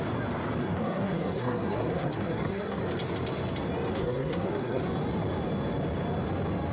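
Amusement-park monorail car running along its track, heard from on board as a steady rumble, with a few light clicks about two and a half to three and a half seconds in.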